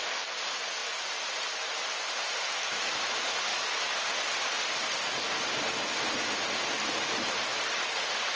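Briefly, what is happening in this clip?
Heavy rain pouring down on trees as a steady hiss.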